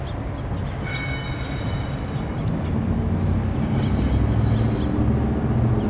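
Diesel locomotives of an approaching CSX freight train, a low engine rumble and drone that grows louder from about two and a half seconds in. A brief high-pitched tone sounds about half a second in.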